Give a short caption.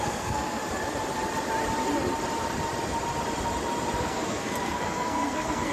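Zipline trolley pulleys running along the steel cable, a thin metallic whine that rises slowly in pitch, over a steady rushing noise.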